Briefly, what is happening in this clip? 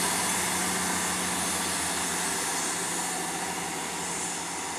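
Class 158 diesel multiple unit pulling away, its underfloor diesel engines working.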